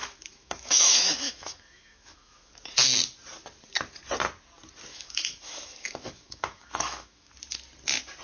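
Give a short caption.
Pink slime squeezed and pressed by hand, making an irregular string of wet squelches and crackles with farting noises.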